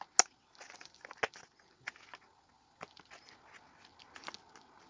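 Plastic pickguard and single-coil pickups handled while a pickup is fitted into the pickguard: a few sharp clicks and taps, the loudest within the first second and a half, among scattered lighter ticks.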